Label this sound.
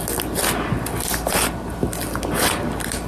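slime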